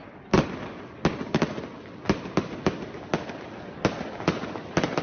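Aerial fireworks going off: about a dozen sharp bangs from shells bursting, at uneven intervals, each trailing a short echo. The first bang, about half a second in, is the loudest.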